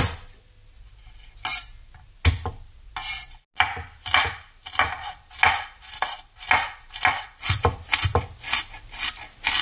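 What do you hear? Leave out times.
A chef's knife chopping on a wooden cutting board.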